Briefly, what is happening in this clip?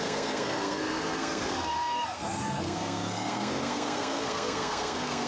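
Mud-bogging buggy's engine running hard at high revs as it drives through a deep mud pit, its spinning tires churning the mud.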